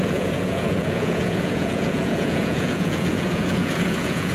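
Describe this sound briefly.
Kubota rice combine harvester's diesel engine running steadily with a low hum while the machine cuts and threshes rice, the mechanical noise even throughout.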